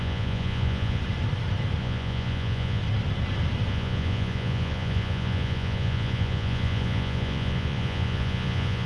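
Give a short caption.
Heavy diesel engine running steadily as a tractor drives a grain cart's unloading auger, emptying shelled corn into a semi truck trailer.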